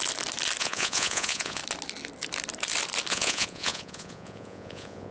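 Foil wrapper of a 2010 Panini Certified football card pack being torn open and crinkled by hand: a dense run of crackles lasting about four seconds, then stopping.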